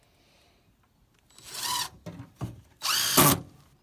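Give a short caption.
Cordless DeWalt drill-driver running in short bursts, driving screws into a wooden board.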